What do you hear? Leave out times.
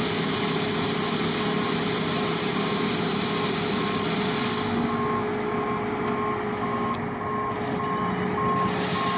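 New Holland CX 7.90 combine harvester reversing, its back-up alarm beeping evenly over the running diesel engine.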